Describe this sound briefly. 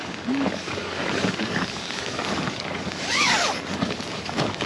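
Strong wind gusting against a camping tent.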